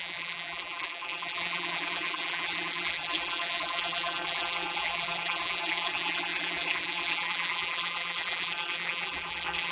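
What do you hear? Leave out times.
Tractor diesel engine running steadily while pulling a heavily loaded trolley, with a knocking engine note.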